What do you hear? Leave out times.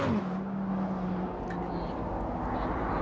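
Audi sports cars running an autocross course: engines revving up and down as they accelerate and brake between the cones.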